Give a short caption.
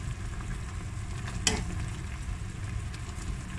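Koesisters boiling in spiced sugar syrup in a stainless steel pan: a steady bubbling sizzle. A metal slotted spoon clinks and knocks against the pan a handful of times.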